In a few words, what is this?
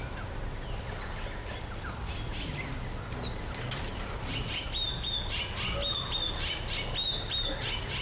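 songbird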